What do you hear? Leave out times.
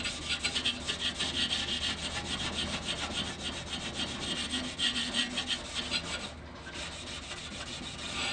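Red Scotch-Brite abrasive hand pad scrubbing back and forth along the lip of a stainless steel grill firebox, a fast, continuous rasping rub, brightening the stainless.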